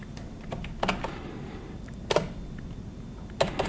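A few faint, separate key presses on a computer keyboard, spaced irregularly: the command being entered in a terminal.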